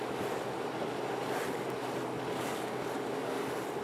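Water rushing and splashing along a racing sailboat's hull as it sails at speed, with wind buffeting the microphone and a steady low hum underneath.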